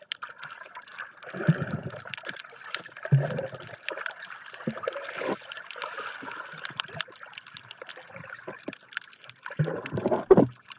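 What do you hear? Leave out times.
Water heard through a camera held underwater while snorkelling: irregular gurgling, sloshing and splashing as the camera moves through the water.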